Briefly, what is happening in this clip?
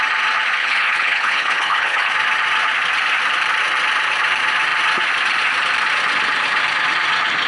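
DCC sound decoder playing a Ruston PWM diesel shunter through the model locomotive's small speaker.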